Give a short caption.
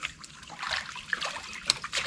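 A person wading in shallow swamp water over soft mud, with small splashes, sloshing and trickling water, and scattered crackles and ticks.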